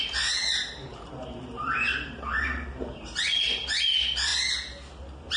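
Pet cockatiel calling: repeated short, high-pitched calls, coming in groups of two or three.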